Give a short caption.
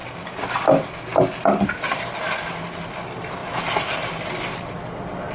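Irregular knocks, clatters and soft rustling as raw chicken pieces are handled with plastic-gloved hands in a large bowl.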